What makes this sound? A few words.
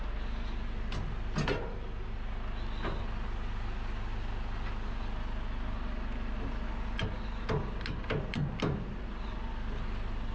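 truck engine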